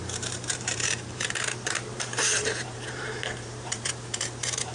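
Scissors cutting a paper card: a string of short, irregular snips.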